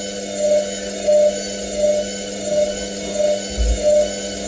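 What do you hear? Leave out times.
Hotpoint Ariston Aqualtis washing machine on its wool programme.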